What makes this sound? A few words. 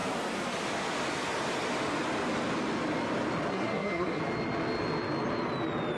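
missile launch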